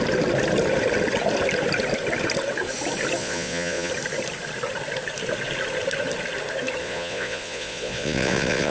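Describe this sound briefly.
Scuba diver breathing through a regulator underwater.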